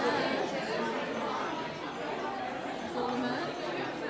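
Crowd chatter: many voices talking at once, with no single voice clear enough to follow.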